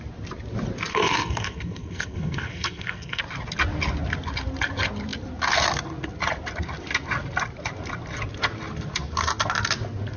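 Giant panda biting and chewing a fresh bamboo shoot: irregular crisp cracks and crunches, with a loud snap about a second in and longer crunching bursts in the middle and about nine seconds in.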